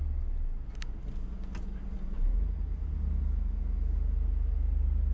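Scania S500 truck's diesel engine running steadily, heard from inside the cab. The deep rumble grows heavier about halfway through as the engine takes load.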